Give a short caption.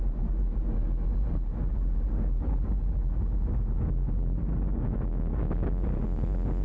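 Falcon 9 first stage's nine Merlin 1D engines running during ascent. A loud, steady, deep rumble with a dense crackle through it, the engines reported running at nominal chamber pressure.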